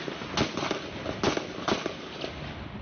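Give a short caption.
Gunfire in a shootout: about a dozen sharp shots, each ringing out with a short echo.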